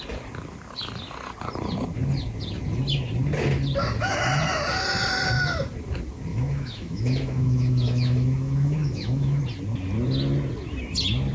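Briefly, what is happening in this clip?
Rural birdsong: small birds chirping in short, repeated high notes.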